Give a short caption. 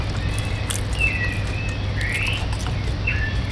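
Metal spoon clicking and scraping against a ceramic bowl while eating, with many short chirps in the background and a steady low hum.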